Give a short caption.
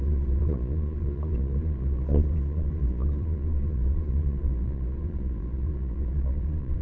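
Car driving, heard from inside the cabin: a steady low rumble of engine and road noise, with a few brief knocks.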